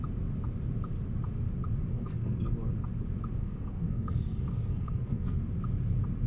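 Car's turn indicator relay ticking steadily in a tick-tock, about two and a half clicks a second, signalling a left turn. Under it is the low rumble of the engine and tyres inside the cabin.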